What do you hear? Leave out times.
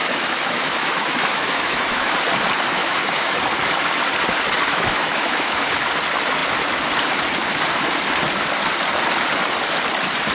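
Creek water rushing and flowing steadily.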